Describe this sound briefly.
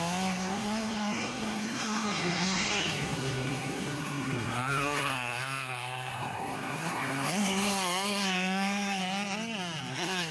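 Several 50cc racing motorcycles' small two-stroke engines buzzing at high revs as they race, several at once, their pitch rising and falling again and again with the throttle and gear changes.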